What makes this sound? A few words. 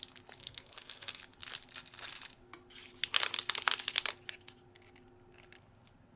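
plastic wrapper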